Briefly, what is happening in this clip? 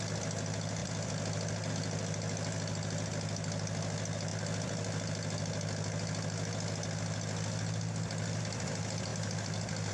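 An old tractor's engine running at a steady speed, unchanging throughout.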